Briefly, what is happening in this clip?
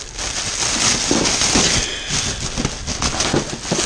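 Cellophane gift wrap crinkling and crackling in irregular bursts as an Alaskan Malamute bites and tugs at it.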